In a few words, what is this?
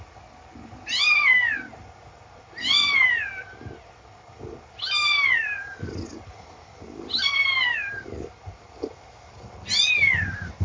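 kitten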